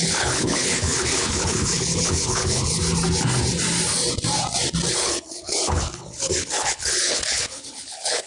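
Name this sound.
rubbing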